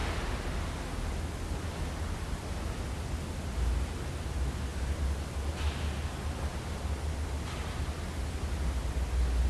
Bleialf, Deutschland - Geräusche in der Kirche / Sounds in the Church
Geräusche in Sankt Maria Himmelfahrt, Schritte, Autos draußen.
Noises in St. Mary of the Assumption, steps, cars outside.
Bleialf, Germany